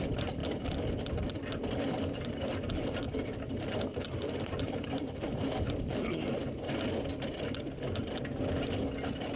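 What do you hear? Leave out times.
Single-horse marathon carriage rolling along a dirt trail behind a Dutch Harness Horse. The carriage gives a steady rattle, with the horse's hoofbeats mixed in.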